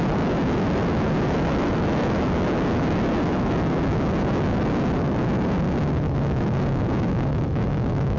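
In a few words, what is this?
motorcycle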